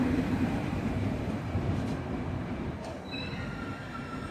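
SNCF TGV Duplex double-deck high-speed train pulling out at low speed, its rolling and motor noise fading steadily as the rear power car draws away. A thin, high wheel squeal comes in about three seconds in.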